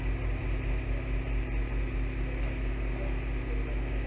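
Steady electrical mains hum with a layer of hiss, with a few faint ticks.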